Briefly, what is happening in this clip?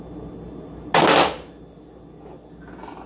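Kitchen utensils clattering as they are handled.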